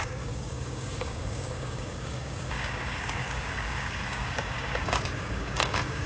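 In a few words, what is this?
liquid nitrogen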